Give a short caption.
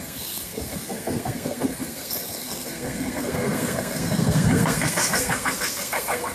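Passenger train passing the platform at speed, its wheels on the rails making a steady rushing hiss and rumble.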